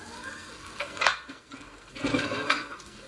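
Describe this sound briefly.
Diced hot dog and salami dropped into a hot pan of sliced bell peppers frying in butter, sizzling steadily.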